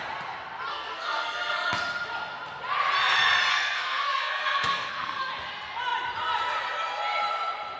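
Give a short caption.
Volleyball rallies in a gym.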